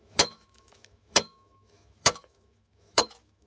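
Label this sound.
digging bar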